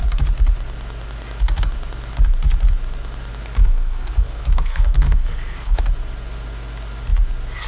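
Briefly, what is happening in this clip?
Typing on a computer keyboard in several short runs of keystrokes with pauses between them. The keystrokes come with dull low thuds, over a steady low hum.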